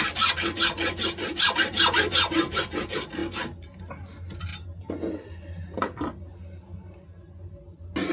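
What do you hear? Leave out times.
Cast brass being sawn and worked.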